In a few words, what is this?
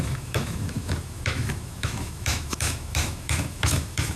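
fid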